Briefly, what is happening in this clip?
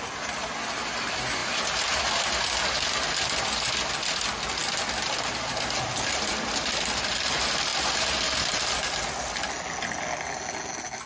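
Lionel Standard Gauge 390E toy steam locomotive running on tinplate track with a train of freight cars: the electric motor and gears whirring and the wheels clattering over the rails, with many fine clicks.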